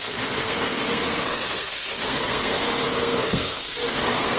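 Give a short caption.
Airless paint sprayer spraying paint onto a wall.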